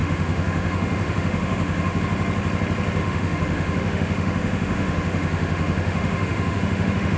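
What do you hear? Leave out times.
Yamaha SR500's single-cylinder four-stroke engine idling steadily at an even pace.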